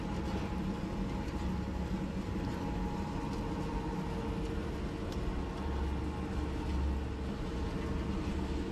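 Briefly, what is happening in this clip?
Tannewitz GV-1 36-inch vertical bandsaw running free with no cut, its 5 HP three-phase motor and wheels giving a steady hum and whine.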